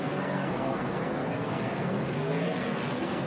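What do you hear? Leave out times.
Several dirt-track race car engines running hard as the pack laps the speedway oval. The engine pitch rises and falls as cars pass and come off the throttle for the turns.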